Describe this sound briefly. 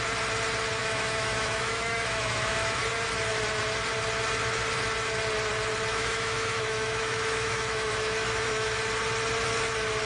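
1994 Ford 7.3 L Power Stroke turbo-diesel V8 idling on a cold start, with a steady squeal from a noisy idler-pulley bearing that only complains when it's cold.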